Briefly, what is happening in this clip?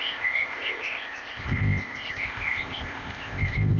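Small birds chirping and calling, faint.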